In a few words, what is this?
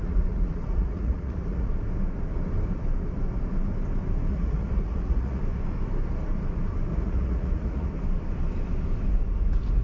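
car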